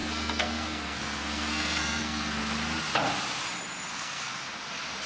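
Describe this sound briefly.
Dump truck's diesel engine pulling as the truck creeps forward with its bed raised, crush-run gravel pouring out of the tailgate with a steady rattling hiss.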